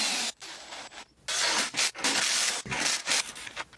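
A power drill runs and stops about half a second in. Then comes a string of irregular scraping and rubbing sounds from wood and tools being handled.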